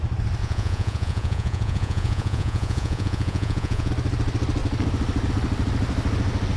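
ATV engine running steadily at low revs, with an even low pulsing throughout.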